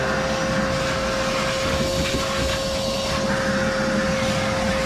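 Wet/dry shop vacuum running steadily, a single high motor whine over a rush of suction.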